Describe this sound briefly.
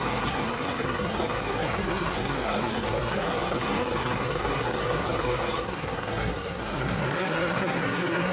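Radio-controlled Huina dump truck's motor and drivetrain running under load as the truck churns in deep mud.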